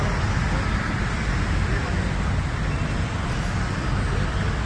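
Steady low rumbling background noise outdoors, with no distinct events standing out.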